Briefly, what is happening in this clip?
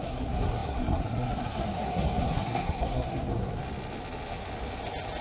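Boat motor running in reverse.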